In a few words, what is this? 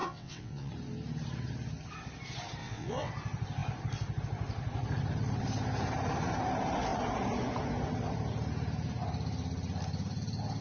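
motorcycle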